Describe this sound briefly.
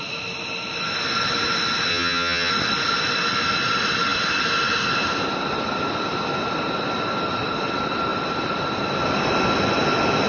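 B-2 Spirit stealth bomber's General Electric F118 turbofan engines running with a steady high whine of several tones over a hiss, the level shifting a few times.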